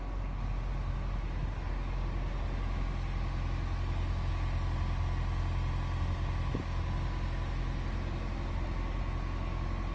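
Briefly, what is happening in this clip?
Boat engine running steadily: a low, even drone.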